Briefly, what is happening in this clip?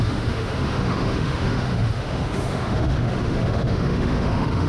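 Street traffic: motorcycle and car engines running close by, a steady low rumble.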